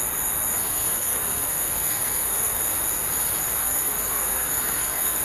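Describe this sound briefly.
Steady outdoor river ambience.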